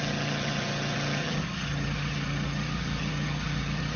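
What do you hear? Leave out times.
Yamaha PowerStroke 3100 PSI gas pressure washer's small engine running steadily.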